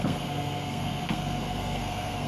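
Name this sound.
engine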